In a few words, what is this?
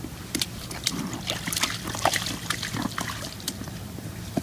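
puddle splashing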